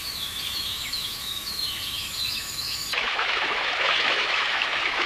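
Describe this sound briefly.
Many birds chirping and calling in an outdoor ambience, with a faint steady hum beneath.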